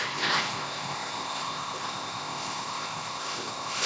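Steady hiss of pans cooking on the stove, with a short clatter about four seconds in.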